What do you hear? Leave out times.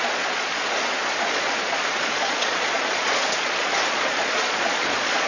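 Rain falling steadily as a soft, even hiss.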